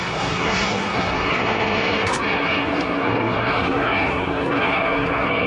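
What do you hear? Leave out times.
A USAF A-10 Thunderbolt II's twin General Electric TF34 turbofans passing low overhead.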